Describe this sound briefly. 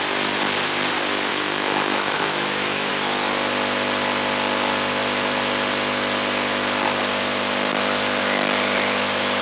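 Loud even hiss with a steady buzz beneath it, the noise of an analog FPV video receiver's audio channel.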